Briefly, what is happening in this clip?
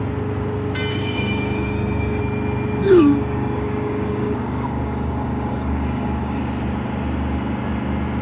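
Asphalt cold-milling machine running, its diesel engine a steady low drone as the conveyor loads milled asphalt into a dump truck.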